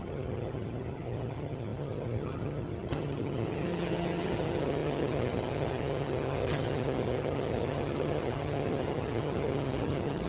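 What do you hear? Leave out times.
Steady mechanical hum and air noise of running production-line machinery.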